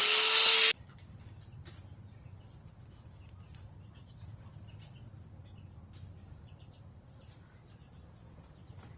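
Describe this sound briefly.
Handheld angle grinder running with its disc against a steel sword blade: a steady hiss over a wavering motor whine.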